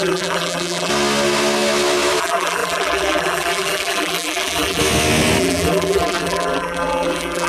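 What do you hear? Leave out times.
Pulling truck's engine at full throttle, hauling a weight-transfer sled over dirt.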